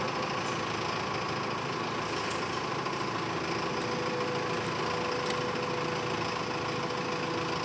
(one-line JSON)
{"title": "Havana, Cuba - Vedado early morning soundscape", "date": "2009-03-18 03:30:00", "description": "Early morning in the Vedado neighbourhood, with roosters and truck.", "latitude": "23.14", "longitude": "-82.40", "altitude": "7", "timezone": "America/Havana"}